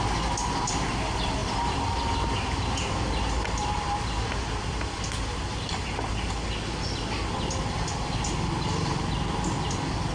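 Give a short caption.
Outdoor ambience: a steady low rumble with scattered short high ticks and chirps.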